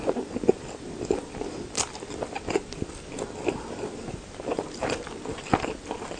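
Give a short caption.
Close-miked chewing of a mouthful of pork belly gimbap made with seaweed, rice, lettuce and pickled radish.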